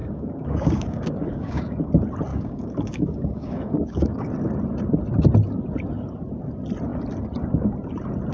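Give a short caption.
Wind buffeting the microphone and choppy sea water slapping against the hull of a small wooden outrigger canoe, with scattered light knocks.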